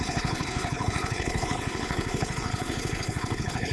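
A small engine running steadily at constant speed, with a fast, even pulse throughout.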